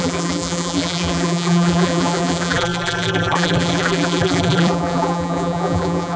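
Hot oil sizzling and crackling in a frying pan as a river worm (rươi) fritter fries. The high hiss drops away somewhat about four and a half seconds in.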